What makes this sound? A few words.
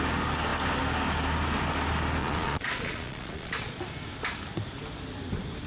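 engine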